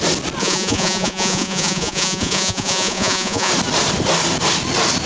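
HR1 'Ukko-Pekka' Pacific steam locomotive pulling a train away, its exhaust beating a steady chuff about four times a second over the rumble of the carriages rolling past.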